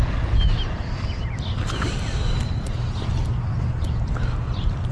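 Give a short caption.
A few faint, short bird chirps over a steady low rumble of wind on the microphone.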